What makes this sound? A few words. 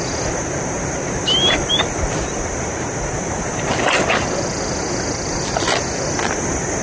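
tent fabric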